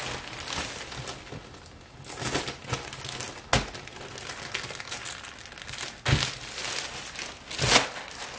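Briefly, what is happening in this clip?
Clear plastic garment bag crinkling and crackling as a packaged T-shirt is handled and opened, in irregular sharp rustles with short pauses.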